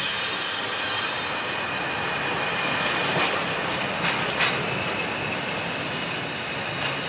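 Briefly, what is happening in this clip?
Container freight train passing.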